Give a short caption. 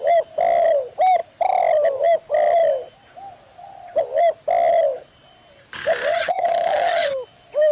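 Spotted dove (tekukur) coos and green pigeon (punai) whistles calling back and forth, a recorded bird-lure track. The calls come as loud, repeated phrases with short gaps between them.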